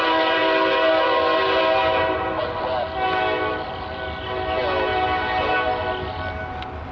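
Diesel locomotive air horn sounding one long, steady blast of several notes at once. It dips briefly about three seconds in and stops near the end.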